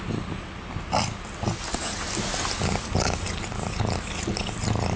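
A cat shifting about on towels close to the microphone: faint rustling and soft low thumps, with a few light clicks.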